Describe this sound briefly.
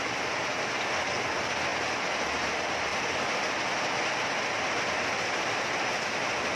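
Steady rushing noise throughout.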